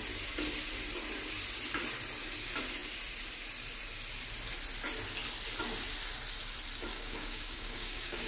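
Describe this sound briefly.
Potato cubes frying in oil in an aluminium pot, a steady sizzle.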